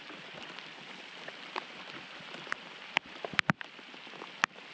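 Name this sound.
rain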